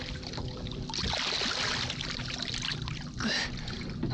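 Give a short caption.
Striped bass splashing and thrashing at the surface beside the boat hull in several loud bursts while being landed on a topwater plug.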